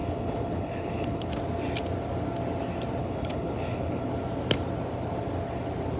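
Plastic Lego bricks clicking as they are pressed and fitted together by hand: four short sharp clicks, the loudest about four and a half seconds in, over a faint steady hum.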